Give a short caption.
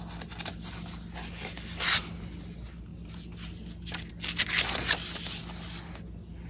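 Paper handling: an oracle card being put away and a small paperback guidebook opened and a page turned, soft paper rustles with a few light taps.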